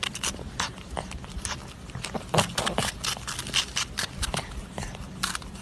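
A marmot chewing and crunching food held in its front paws: quick, irregular crunching clicks.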